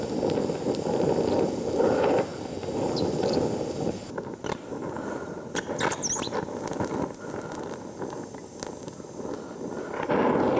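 Oxy-fuel brazing torch flame rushing steadily against a cast iron lever as bronze brazing rod is melted into the joint, with a few sharp crackles around the middle. The flame sound changes about four and a half seconds in and grows louder near the end.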